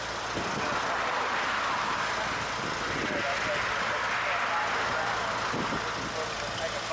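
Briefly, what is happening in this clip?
Semi-truck engine running at low speed as the rig pulls slowly out.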